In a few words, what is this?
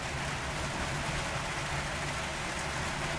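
rain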